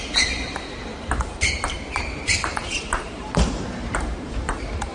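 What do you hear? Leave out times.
Table tennis rally: the ball clicking off the bats and the table in quick alternation, with short squeaks from the players' shoes on the court floor.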